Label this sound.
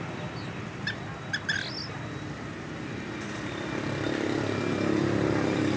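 traffic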